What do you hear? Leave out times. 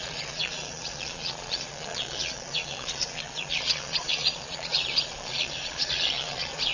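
Knob-billed ducklings peeping, many rapid high-pitched peeps.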